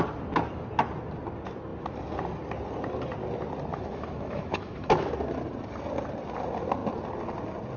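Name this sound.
skateboard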